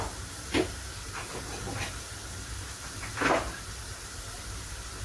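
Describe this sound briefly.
A few short, sharp knocks and clatters of kitchen items being handled.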